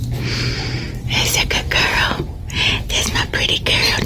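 A person whispering softly in short breathy bursts.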